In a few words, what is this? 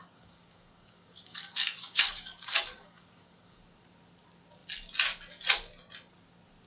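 card pack wrapper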